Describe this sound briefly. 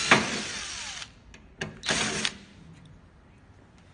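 Cordless drill-driver driving screws into the black metal side panel of an electric fireplace insert, the motor run in several short spurts. Knocks and clicks from handling the metal casing come in between.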